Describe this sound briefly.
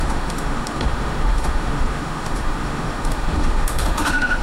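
Computer keyboard and mouse clicking in quick, irregular taps.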